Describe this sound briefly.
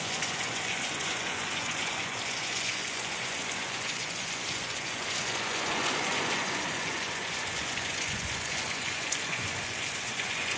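Torrential rain pouring down in gusting wind during a severe thunderstorm: a steady, loud rush of rain that swells a little now and then.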